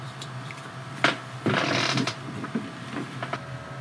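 Small drone parts and packaging being handled on a workbench: a sharp click about a second in, then a brief rustle lasting about half a second, with a few light taps and a faint steady hum underneath.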